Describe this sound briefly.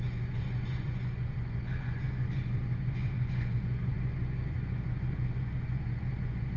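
A steady low machinery hum with a fast, even pulse on the drilling rig, broken by a few short sharp clicks and knocks.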